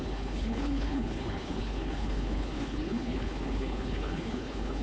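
Steady low rumble of background room noise, with faint indistinct voices in it.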